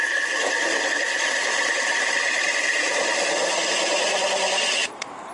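Drill press driving a hole saw through the vitreous china of a toilet cistern, with water poured on the cut: a steady, high-pitched grinding. It stops abruptly about four and a half seconds in.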